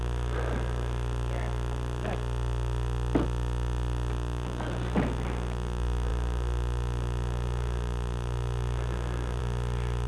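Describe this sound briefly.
A steady electrical hum from a poor VHS-to-disc transfer runs under everything. About a dozen short knocks and scuffles from the film's fist fight rise over it.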